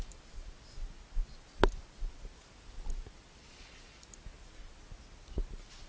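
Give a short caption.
A few sharp clicks with scattered low knocks between them.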